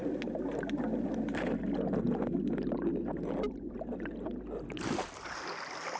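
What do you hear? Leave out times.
Water heard first through an underwater camera: a muffled low rumble with a deep hum as a large groper takes bait hanging on a rope.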